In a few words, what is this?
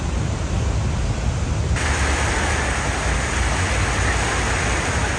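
fountain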